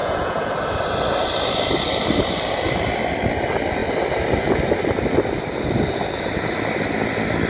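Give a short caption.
Aircraft engine running steadily: a continuous roar with a higher whine that slowly drifts in pitch.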